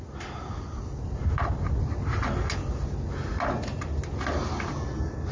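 Scattered small clicks, knocks and scrapes of a bayonet tail-light bulb being pushed and twisted into its socket inside a sheet-metal tail-light housing. The bulb is hard to get in, and the fumbling runs under a low rumble. The sharpest knock comes about midway.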